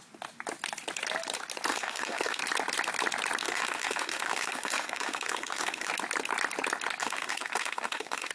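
Guests applauding: the clapping starts about half a second in, quickly builds to a full round and thins out near the end.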